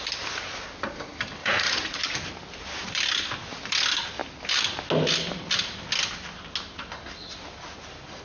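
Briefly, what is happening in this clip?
Ratchet wrench clicking in short, irregular runs of strokes as it works the square-drive filler plug on a rear axle differential.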